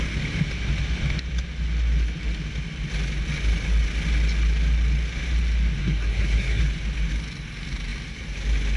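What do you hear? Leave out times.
Racing kart's engine running at speed, heard from the driver's seat over a heavy low rumble of wind. The sound eases briefly a few times.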